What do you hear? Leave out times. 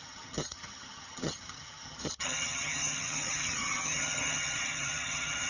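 MIG welder laying short tack welds on a steel rocker panel.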